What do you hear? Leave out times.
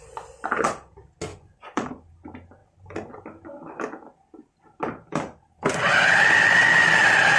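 Small electric food chopper grinding ground meat and fat into a smooth paste.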